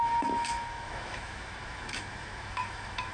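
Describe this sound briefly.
A steel tool clinking and knocking against the steel core of a large electric motor's stator as copper windings are pried out of its slots: irregular sharp metal strikes, some ringing briefly.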